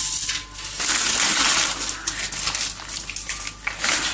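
Baking paper crinkling and rustling as it is handled around a puff-pastry roll, loudest for a second or so about a second in and again near the end.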